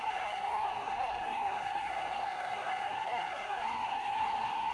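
Lynxx 40-volt cordless electric chainsaw with a 14-inch bar running under load, cutting up from the underside of a fallen limb: a steady, high motor-and-chain whine that wavers slightly in pitch as the chain bites into the wood.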